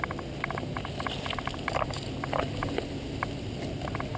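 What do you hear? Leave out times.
Footsteps crunching faintly on dry grass and fallen leaves: a scattering of irregular light clicks and crackles, a few of them louder, over a faint low hum.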